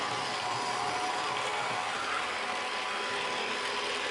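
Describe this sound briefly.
H0-scale model train hauling LUX track-cleaning cars over Märklin C-track: a steady whir of small electric motors with a faint whine, the rail-vacuum car's fan running, growing louder as the train approaches and passes.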